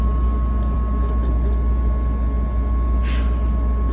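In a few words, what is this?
breathing trainer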